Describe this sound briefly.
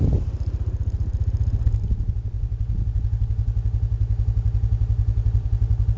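ATV engine running at low revs with a steady, fast, even pulse.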